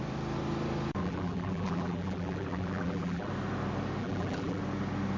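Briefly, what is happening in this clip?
Husqvarna YTH22V46 lawn tractor's V-twin engine running steadily under load as its mower deck cuts brush. Repeated sharp cracks and snaps of sticks and debris hit by the blades come mostly in the first two-thirds.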